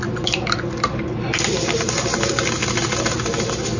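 Scattered light clicks and taps, then from about a second and a half in a steady rustling hiss with further clicks, like packaging or bedding being handled.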